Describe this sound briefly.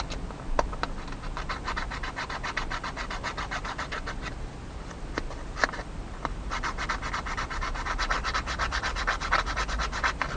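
Small wooden kit part being hand-sanded with a thin sanding stick, in quick back-and-forth scratching strokes.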